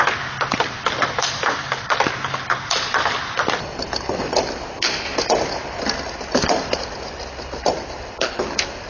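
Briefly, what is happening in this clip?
Table tennis balls clicking in a fast, steady series as they bounce on the table and are struck with the bat in a multi-ball drill: backspin balls fed one after another and returned with backhand topspin strokes.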